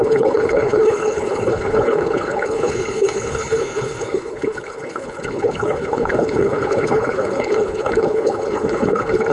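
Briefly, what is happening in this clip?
Underwater reef ambience picked up by a submerged camera: a steady, muffled water rush with a few sharp isolated clicks.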